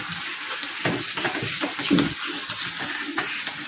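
Bare hand wiping marker writing off a whiteboard: a faint, uneven rubbing hiss that comes in strokes as the palm sweeps across the board.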